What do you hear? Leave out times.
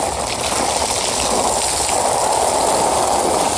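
Water from a garden hose spraying onto a pool filter grid and splashing on concrete.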